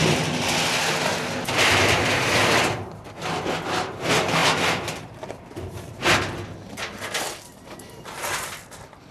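Galvanized steel stock tank being dragged and shoved across a gravel floor: a long grinding scrape for about three seconds, then several shorter scrapes and crunches that grow fainter.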